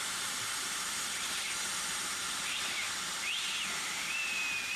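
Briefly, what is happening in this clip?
BR Standard tank steam locomotive letting off steam.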